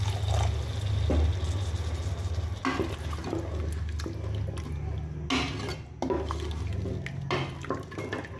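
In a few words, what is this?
stirring pot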